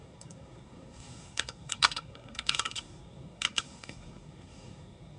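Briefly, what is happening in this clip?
Typing on a computer keyboard.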